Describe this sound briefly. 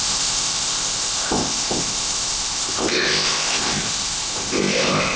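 A man's short, heavy breaths of effort, four of them, over a faint steady hiss, as he forces the stiff handwheel of an old jointer-thickness planer's table-lift mechanism. The mechanism is not working properly and needs to be freed up.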